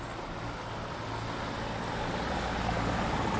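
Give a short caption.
A road vehicle passing slowly.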